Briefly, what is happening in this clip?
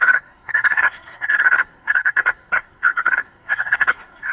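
Wild turkey calling.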